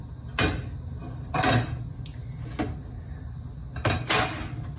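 A few knocks and clatters, the loudest about four seconds in, over a low steady rumble from the freshly lit gas stove burner.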